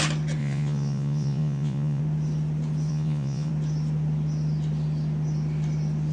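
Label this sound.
background noise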